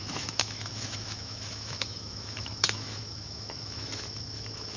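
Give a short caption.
A steady, unbroken high-pitched insect drone. Over it come scattered sharp crackles of dry leaves and twigs being stepped and knelt on.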